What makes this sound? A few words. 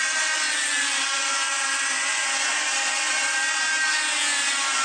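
model aircraft engine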